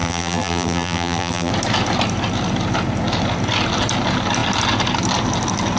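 A child's small bicycle rolling on a concrete sidewalk: light, irregular clicking and rattling over a steady hiss.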